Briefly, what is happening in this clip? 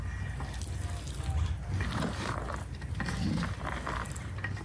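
Hands mixing cooked rice with lumps of butter in a large metal pan: soft rustling and squishing, with a few light clicks against the pan, over a steady low rumble.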